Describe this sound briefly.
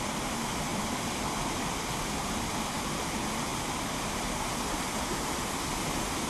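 Mountain stream rushing over rocks below a small waterfall: a steady, even rush of water that does not change.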